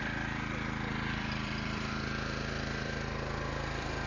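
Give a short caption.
An engine running steadily at one constant speed, a low hum with a noisy rattle over it.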